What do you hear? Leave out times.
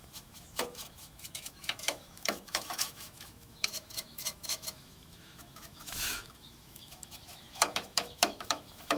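Scattered clicks and light knocks of a desktop computer's plastic and metal parts being handled while it is brushed clean of dust.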